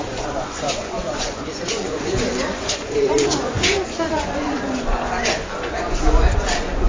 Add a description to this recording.
soundwalk through hall 3 of the dong xuan center, a vietnamese indoor market with hundreds of shops where you will find everything and anything (food, clothes, shoes, electrical appliance, toys, videos, hairdressers, betting offices, nail and beauty studios, restaurants etc.) the city, the country & me: march 6, 2011